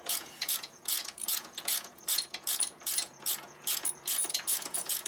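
Hand ratchet wrench clicking in quick runs as loosened nuts and bolts on a Sportster ironhead's top end are backed off.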